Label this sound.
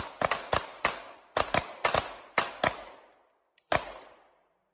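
pistol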